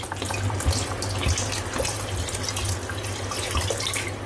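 Red wine poured from a bottle into a pan of boiling broth and vegetables: a trickling, splashing stream over the crackle of the bubbling, which thins out near the end as the pouring stops.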